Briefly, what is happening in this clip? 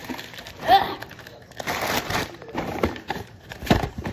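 Candy packaging crinkling and rustling while a box of candy is rummaged through by hand.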